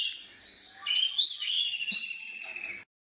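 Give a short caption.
Many songbirds chirping and whistling over one another in a dense, continuous chorus, with quick rising and falling notes.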